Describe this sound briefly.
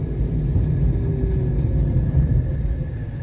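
Car driving along a city street: a steady low rumble of engine and road noise, with the engine's pitch rising and falling as the car speeds up and slows.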